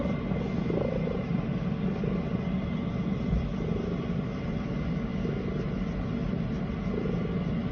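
Domestic cat purring steadily while being stroked.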